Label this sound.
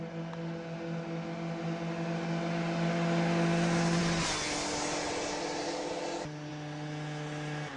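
scooter engine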